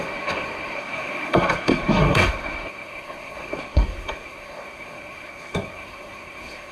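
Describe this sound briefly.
Scattered clicks, taps and light knocks of a screw gun and door hardware being handled while a door is worked on, with no steady motor run.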